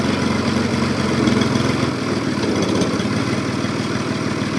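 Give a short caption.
Old farm tractor's engine running steadily as the tractor moves slowly.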